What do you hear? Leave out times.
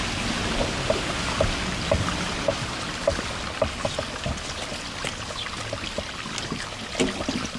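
Shallow creek water trickling.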